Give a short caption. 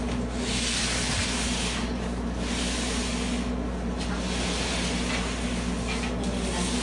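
Large flat-pack furniture panels being lifted, stood on edge and slid against each other, rubbing and scraping in several stretches.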